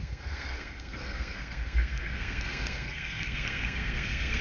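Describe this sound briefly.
Snowboard sliding and carving down a snow slope, a steady scraping hiss of the board on the snow, with wind rumbling on the microphone.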